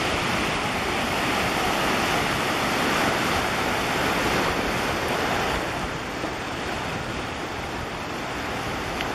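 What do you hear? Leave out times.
Steady rush of surf washing against a rocky shore, swelling and easing gently.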